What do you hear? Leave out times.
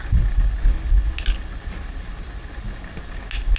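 Metal spoon scraping and clinking against a white enamel bowl as fried onions are spooned into a plastic blender cup.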